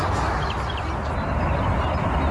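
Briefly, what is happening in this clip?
Ducks quacking.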